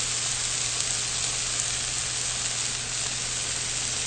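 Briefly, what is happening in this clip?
Shredded cheese sizzling on a hot steak stone cooking block: a steady frying hiss, with a low steady hum underneath.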